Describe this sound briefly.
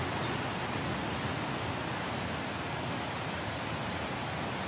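Outdoor ambience cut together from separate recordings.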